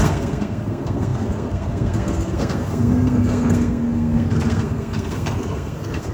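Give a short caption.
Interior rumble of an Irisbus Citelis Line city bus on the move.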